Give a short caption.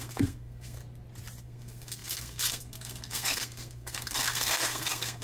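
Foil trading-card pack wrappers being torn open and crinkled by hand, one pack after another.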